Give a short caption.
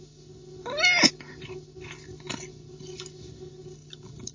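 A cat meowing.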